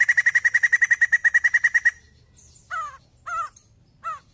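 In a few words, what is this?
laughingthrush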